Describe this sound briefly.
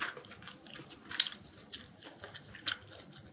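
Close-miked chewing with the mouth closed.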